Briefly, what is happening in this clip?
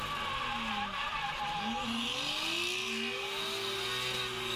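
Drift car's engine heard from inside the cabin, revving up and down again and again while the car is held sideways, with its tyres squealing and skidding.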